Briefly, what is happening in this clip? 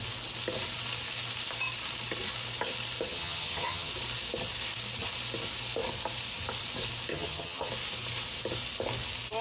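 Sliced onions sizzling in hot oil in a wok, with a steady hiss, while a wooden spatula stirs them, knocking and scraping against the pan again and again.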